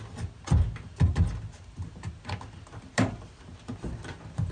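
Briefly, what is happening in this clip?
Rubber door seal of a Bosch/Siemens washing machine being worked by hand into the groove of the front panel: irregular soft thumps, knocks and rubbing as the seal lip is pressed in around the door opening.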